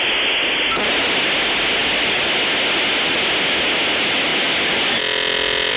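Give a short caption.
Dial-up modem handshake noise: a loud, steady rush of static hiss that starts abruptly.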